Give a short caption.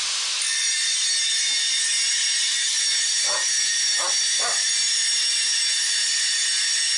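Handheld angle grinder cutting a steel pipe: a steady, high-pitched metallic whine with a shower of grinding hiss.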